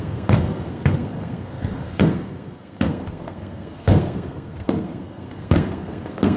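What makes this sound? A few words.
fireworks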